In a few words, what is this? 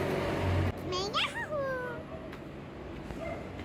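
child voice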